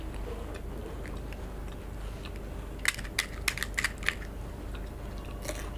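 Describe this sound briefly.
Crisp, hollow fuchka (panipuri) shells being cracked open with the fingers and crunched and chewed while eating.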